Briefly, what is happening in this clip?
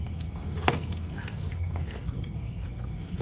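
Steady chorus of night insects such as crickets, with evenly pulsing high chirps. Scattered clicks and knocks of people eating by hand from plates and a spoon, and a couple of brief vocal sounds.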